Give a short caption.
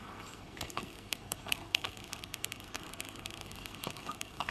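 Thin protective plastic film being peeled off a new iPhone SE 2020, with faint crackling and scattered small clicks of handling.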